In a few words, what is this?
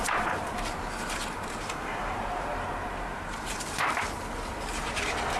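book page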